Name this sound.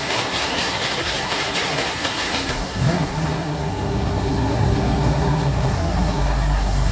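car engine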